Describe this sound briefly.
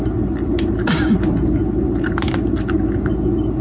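A cat crunching dry kibble from a bowl.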